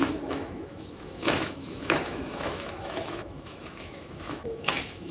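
Hands crushing blocks of black-dyed gym chalk filled with white paste: soft, dusty crumbling with a few sharper crunches, near the start, twice around one and a half seconds in and again near the end.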